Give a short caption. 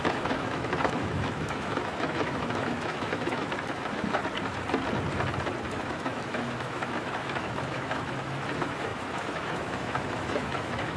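Steady rain falling against a window pane: an even hiss of many drops, with a low rumble underneath that swells now and then.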